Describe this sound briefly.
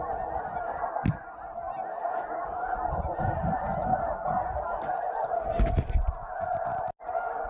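A large flock of snow and Ross's geese calling overhead: a dense, unbroken din of many overlapping honks and yelps.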